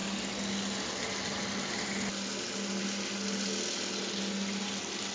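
Flexicone 110i centrifugal gold concentrator running steadily, its electric motor giving a constant hum with one steady low tone, over the rush of water running down the sluice into the spinning cone.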